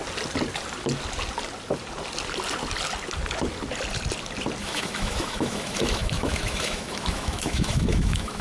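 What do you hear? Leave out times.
Scattered knocks and clicks on a plastic fishing kayak, over the soft lapping of water against the hull and a rock face.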